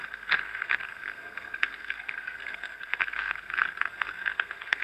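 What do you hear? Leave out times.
Bicycle riding over paving slabs, heard through a Drift HD170 action camera carried on the bike: a steady rattle and road noise, with scattered sharper knocks over bumps in the paving.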